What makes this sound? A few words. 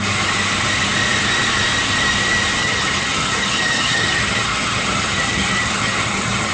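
bandsaw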